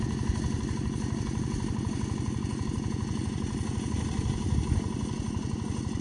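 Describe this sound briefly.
Two-wheel hand tractor's engine running steadily while it drags a leveller board through the flooded rice paddy, growing slowly fainter as it moves away.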